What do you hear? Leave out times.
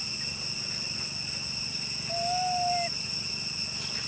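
Steady high-pitched insect chorus.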